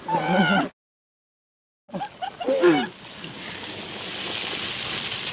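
High, wordless yelps from a voice, broken by about a second of dead silence. A second, falling yelp follows, then a hiss that slowly builds toward the end.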